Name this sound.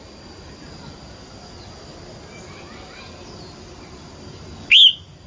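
bulbul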